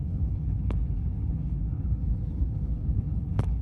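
Steady low rumble of jet engines and rushing air heard inside an airliner cabin on approach to landing. Two sharp clicks stand out, about a second in and again near the end.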